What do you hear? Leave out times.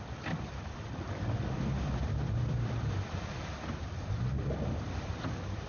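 Triple Mercury Verado 300 outboard motors running at low speed while docking under joystick control.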